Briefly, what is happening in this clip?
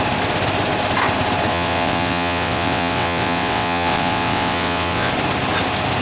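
Mobile sand washing plant running: the dewatering vibrating screen shaken by its two vibration motors, with belt conveyor and pump motors, making a loud, steady mechanical din with a constant hum.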